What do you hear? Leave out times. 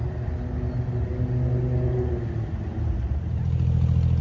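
Abra water taxi's diesel engine running as a steady low rumble.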